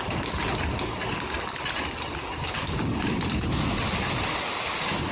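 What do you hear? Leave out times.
Heavy rain pelting an eave and the body of the recording phone, a dense patter full of sharp individual drop hits.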